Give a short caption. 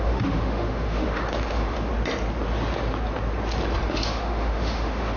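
Two people eating steamed momos and noodles: soft biting and chewing with scattered short wet mouth clicks and smacks, over a steady low hum.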